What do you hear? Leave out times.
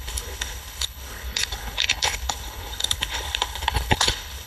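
Scattered light metallic clicks and taps from handling a band-type piston ring compressor and fitting it around a piston.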